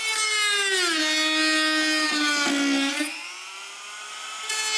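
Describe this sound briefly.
Corded rotary tool on speed setting four, a steady high whine, cutting into the plastic seam of a car tail light housing with a small cutting wheel.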